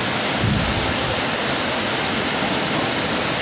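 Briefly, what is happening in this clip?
Steady rain falling, an even hiss.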